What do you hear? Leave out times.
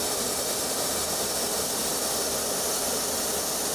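Steady jet engine drone and rushing air of an aircraft in flight, heard from aboard the filming aircraft.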